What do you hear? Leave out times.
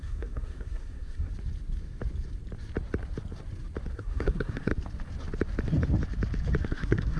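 Mountain bike descending a rough dirt trail, heard from a camera on the bike or rider. Wind and tyre rumble mixes with fast rattling and clicking from the chain and frame over bumps.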